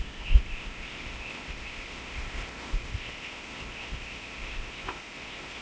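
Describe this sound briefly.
Dense, continuous chorus of a large seabird colony, hundreds of birds calling at once, with wind buffeting the microphone in gusts underneath.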